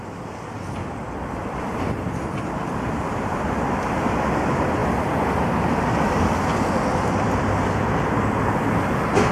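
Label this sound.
road traffic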